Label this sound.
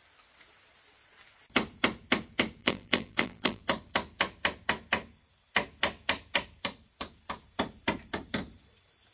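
hammer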